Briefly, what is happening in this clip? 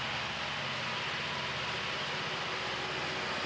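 Southern Pacific diesel freight locomotives climbing the grade.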